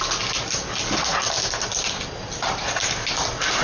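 Hands handling a cardboard box and its white moulded packaging insert: scattered scrapes, clicks and squeaky creaks as the tray and its contents are pulled at.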